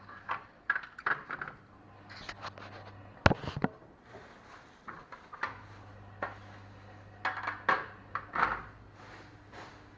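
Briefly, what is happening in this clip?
Plastic wrapping crinkling as it is pulled and handled, with irregular clicks and knocks of a metal tray against a stone countertop.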